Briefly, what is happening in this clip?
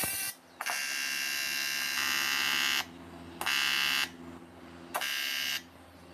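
TIG welding arc buzzing on a cast-iron Yamaha RXZ engine casing as a leak is welded from the inside.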